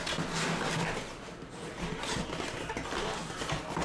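Light handling noise from a cardboard box being opened and reached into: soft rustles and taps, with a sharper click about four seconds in.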